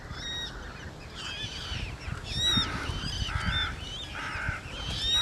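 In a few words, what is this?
cygnet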